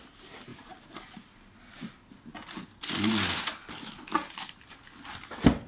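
Cardboard shoebox being handled and its lid worked off: cardboard rubbing and scraping, loudest for about a second halfway through, with light clicks and one sharp knock near the end.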